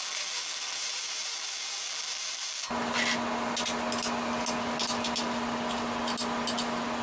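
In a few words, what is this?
metalworking tools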